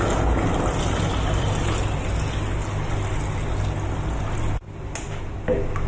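Water poured from a plastic jug into a hot pot of sautéed pumpkin: a steady pouring and splashing hiss that stops abruptly about five seconds in. A few light knocks of a wooden spoon stirring in the pot follow.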